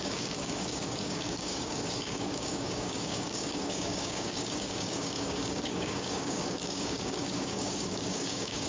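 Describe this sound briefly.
Steady rain falling, an even hiss flecked with the patter of individual drops.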